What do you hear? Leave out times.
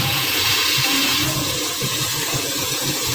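Boiled, chopped cluster beans sizzling as they fry in hot masala in an aluminium pot, with a metal spoon scraping and knocking against the pot now and then as they are stirred in.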